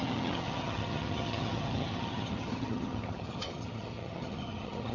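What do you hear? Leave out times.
Hitachi UH07-7 tracked excavator's diesel engine running steadily with a deep hum as the machine tracks down a steep slope.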